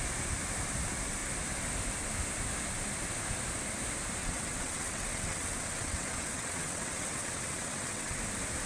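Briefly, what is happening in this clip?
Waterfall pouring over a rock ledge into a pool.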